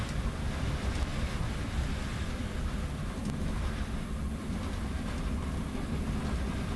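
Cab interior noise of an ED9M electric multiple unit running along the line: a steady low rumble with no distinct knocks or rhythm.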